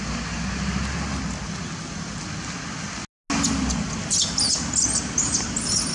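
Steady outdoor background hiss that cuts out for a moment partway through. Then a baby long-tailed macaque gives a run of high-pitched distress squeals while a young monkey drags it by the leg.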